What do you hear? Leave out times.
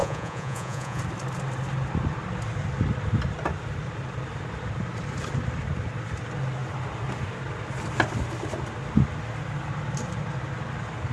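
Steady low hum with an even background rush, broken by a few light clicks.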